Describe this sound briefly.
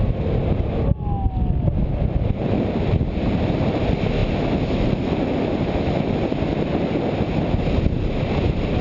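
Steady rush of wind buffeting the onboard camera microphone of an RC airplane in flight, with the faint whine of its motor and propeller sliding in pitch now and then.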